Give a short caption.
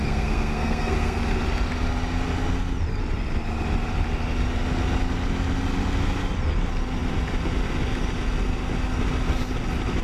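Motorcycle engine running under way.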